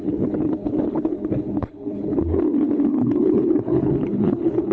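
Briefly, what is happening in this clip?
Water heard through a submerged camera: a muffled, steady low churning as a dog swims close by, with many scattered sharp clicks and knocks.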